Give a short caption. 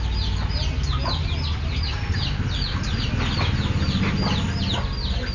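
Outdoor ambience.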